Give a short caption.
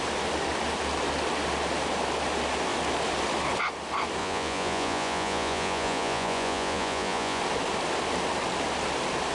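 Shallow rocky creek running over stones, a steady rushing of water.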